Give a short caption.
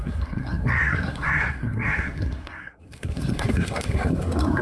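Wind buffeting the microphone, with waterbirds and crows calling.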